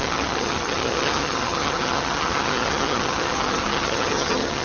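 Honeybees humming steadily around a comb frame lifted out of an open hive.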